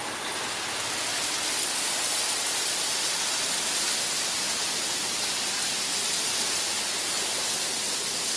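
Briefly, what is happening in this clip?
Automatic rollover car wash machine running.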